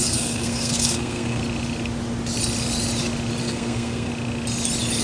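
Steel knife blade scraping along a 2000-grit water stone in three strokes, each a short gritty hiss, while the burr is being worked off the edge of a Tojiro white-steel petty knife.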